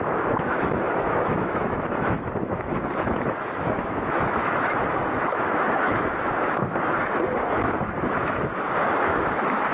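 River water rushing and splashing around a K1 racing kayak as it is paddled through a shallow rapid, with paddle strokes churning the water and some wind noise on the microphone. A few sharp knocks come about five and a half to seven and a half seconds in.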